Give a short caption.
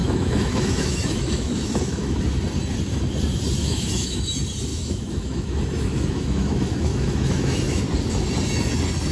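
Freight train cars rolling past on steel rails: a heavy rumble and clatter of wheels on track.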